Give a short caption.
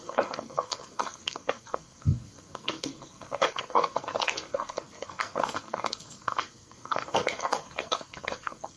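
Wet squelching and crackling of thick lather as hands squeeze and rub a slightly soaked bar of 72% laundry soap with a mesh flower puff. The sounds come in irregular runs of short squishes and pops, denser in some stretches.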